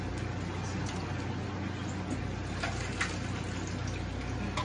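Hot water running from a kitchen tap in a steady, even rush, over a low steady hum.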